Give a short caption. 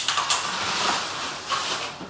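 Bubble wrap being cut open and pulled off a cardboard box: irregular crinkling and rustling of plastic, with short sharp scrapes.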